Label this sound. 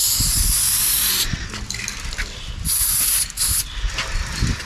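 spray paint can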